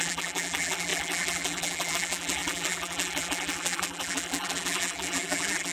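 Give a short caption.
Steam road roller and steam traction engine working at walking pace, hauling a railway wagon on a low-loader: a steady mechanical running sound throughout.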